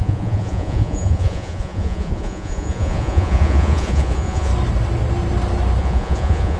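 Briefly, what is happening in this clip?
Scania N94 bus's nine-litre five-cylinder diesel engine and drivetrain running under way, heard from inside the passenger saloon.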